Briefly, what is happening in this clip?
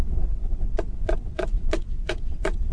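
Hammer blows driving a fastener into a wooden fence brace post.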